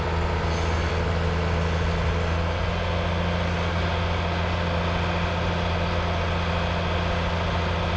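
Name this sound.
tractor engine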